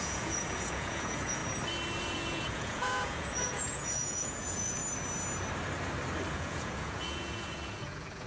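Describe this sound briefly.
Heavy truck engine running steadily.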